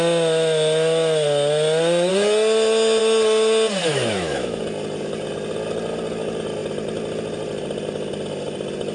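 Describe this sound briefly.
Chainsaw engine running and being revved up and down.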